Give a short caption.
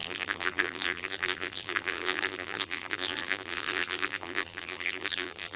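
A large flock of mallards quacking and chattering continuously, many birds calling over one another.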